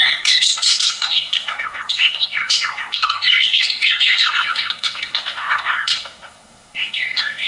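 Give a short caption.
Several budgerigars chirping and chattering in quick, overlapping bouts.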